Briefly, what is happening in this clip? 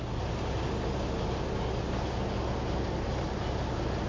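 Heavy diesel machinery running as a steady low drone.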